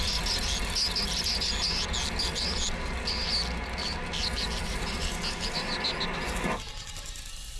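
Insects chirping in rapid high-pitched pulses, several a second, over a low steady hum; the chirping cuts off abruptly about six seconds in.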